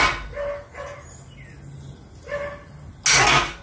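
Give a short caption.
Clanks and knocks of the heavy Ford 8N hydraulic lift cover, metal on metal, as it is lowered on a hoist and worked down onto the housing. About eight sharp clunks come irregularly.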